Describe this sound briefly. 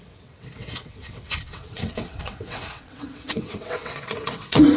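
A pet ferret scrabbling and burrowing in wood-shaving bedding in a wooden box.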